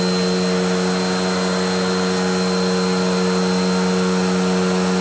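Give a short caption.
Bagless upright vacuum cleaner running steadily as it is pushed over carpet, a constant motor hum with suction noise.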